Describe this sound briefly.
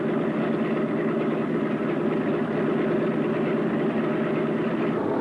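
Boeing B-17's four Wright R-1820 Cyclone radial engines idling steadily with the throttles pulled back.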